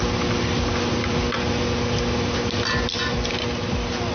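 Steel wrench clinking on a bolt of the transaxle case as it is turned: a few scattered metallic clicks, and a short cluster of clinks with a brief ring about three seconds in, over a steady low hum.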